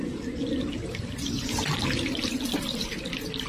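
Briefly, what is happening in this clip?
Water sloshing and trickling close by, with scattered sharp knocks and clicks.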